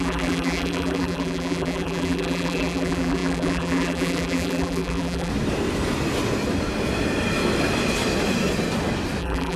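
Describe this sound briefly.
Double-stack intermodal freight train's loaded well cars rolling past close by: a steady rumble of steel wheels on rail, with faint high wheel squeal over it.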